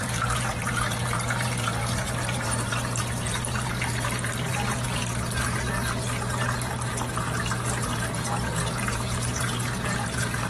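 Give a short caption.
Water trickling steadily over a constant low hum.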